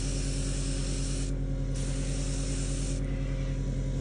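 Airbrush spraying paint in two short bursts of hiss, broken by a brief pause about one and a half seconds in and stopping a little after three seconds. A steady low hum from the air compressor runs underneath.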